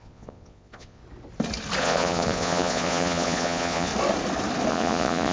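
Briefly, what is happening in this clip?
Water poured from a plastic bucket, splashing into a clear container holding drain tile and draining away.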